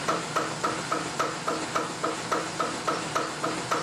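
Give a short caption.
Homemade Hvid compression-ignition engine running on diesel with an even, regular knocking beat over a steady hiss. It barely runs and is still being helped round by its belted electric motor, because it is not making enough power to keep running on its own.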